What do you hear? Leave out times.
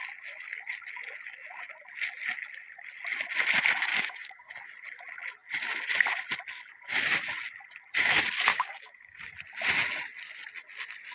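Raw chicken in a plastic bag being sloshed and rinsed by hand in shallow river water.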